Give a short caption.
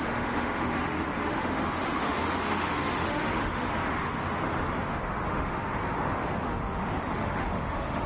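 Road traffic going round a roundabout: cars and diesel articulated lorries, engines running with continuous tyre and road noise.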